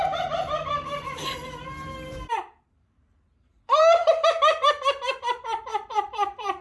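High-pitched laughter, a child's giggling. A drawn-out laugh falling in pitch cuts off about two and a half seconds in. After a second of silence, a fast run of giggles starts, several a second, each dropping in pitch.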